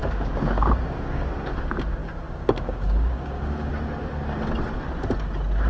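Jeep engine running at crawling speed, a steady low rumble, with scattered sharp clicks and knocks as it works over rocks; the loudest click comes a little under two and a half seconds in.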